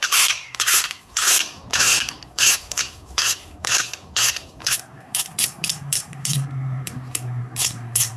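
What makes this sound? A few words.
vegetable peeler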